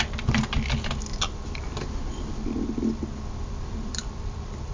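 Typing on a computer keyboard: a quick run of keystroke clicks in the first second and a half, then a single click about four seconds in, over a steady low hum.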